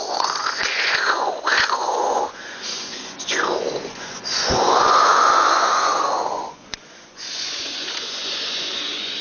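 A person making breathy whooshing and blowing sounds with the mouth, sweeping up and down in pitch, with one long loud whoosh in the middle and a softer steady hiss near the end.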